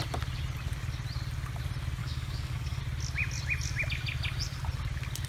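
A small bird calling outdoors: a quick run of about five short chirps from about the middle, with a few higher calls around them, over a steady low rumble.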